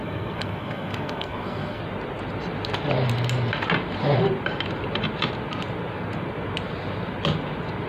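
A power bank's replacement battery pack being fitted into its plastic case by hand: scattered light clicks and rustling, busiest in the middle, with one sharp click about seven seconds in, over a steady hiss.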